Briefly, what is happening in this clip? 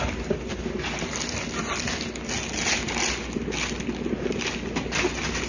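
Plastic packaging bags crinkling and rustling as they are handled.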